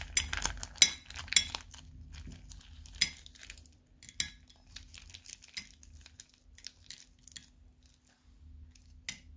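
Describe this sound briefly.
A plastic bag holding slime is crinkled and squeezed by hand, giving irregular sharp crackles and clicks.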